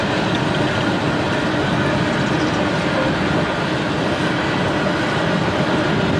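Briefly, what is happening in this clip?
Freight train's open-top coal hopper cars rolling past at close range: a steady, loud rumble of steel wheels on the rails with clickety-clack over the rail joints.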